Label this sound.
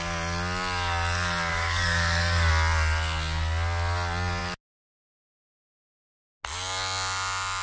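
hair trimmer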